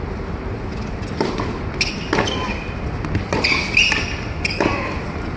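A tennis rally on an indoor hard court: sharp pops of racket strikes and ball bounces, starting about one and a half seconds in and coming every half second or so, with short high squeaks in between.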